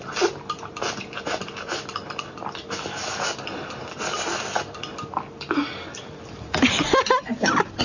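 Chopsticks clicking and scraping against a glass bowl as food is shoveled from it, with a cluster of louder clinks near the end as the bowl is set down on a plate.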